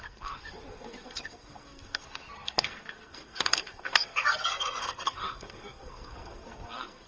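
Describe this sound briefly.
Chickens clucking and calling in short bursts, with footsteps.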